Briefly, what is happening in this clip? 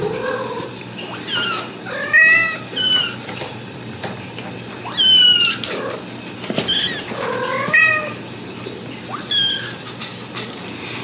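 Ragdoll kittens meowing over and over.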